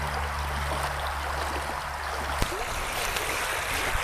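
A small creek's water running steadily over a low hum. From about two and a half seconds in, short irregular knocks and rustles come over the running water.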